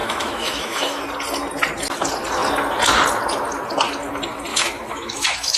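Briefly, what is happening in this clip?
Wet mukbang eating sounds: fingers mashing rice and chicken curry on a steel plate, with sticky squelches and many short clicks, and mouth sounds as handfuls are eaten.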